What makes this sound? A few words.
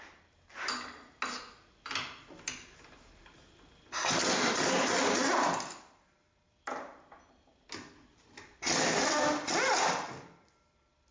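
impact wrench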